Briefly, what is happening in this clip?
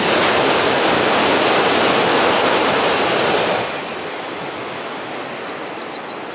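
Wind gusting through the trees and over the microphone: a loud, steady rushing that swells, eases and swells again.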